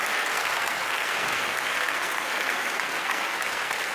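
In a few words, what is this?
applause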